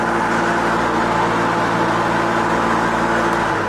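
TackLife KDLM4040A 40-volt battery lawn mower running its electric motor and blade at a steady hum, then shutting off and winding down near the end.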